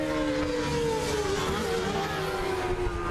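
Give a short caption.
Racing sidecar engines running at high revs on the circuit. The pitch climbs through the gears and drops again and again.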